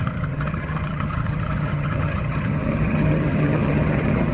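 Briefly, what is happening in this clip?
Small go-kart engine running steadily while the kart drives along, its pitch rising and falling a little with speed.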